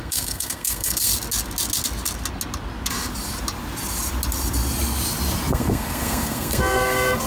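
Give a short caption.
Tape measure being pulled out along a brick wall, with a few sharp clicks over a steady low street rumble.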